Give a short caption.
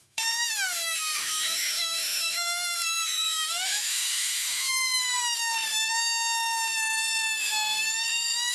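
A few sharp hammer taps.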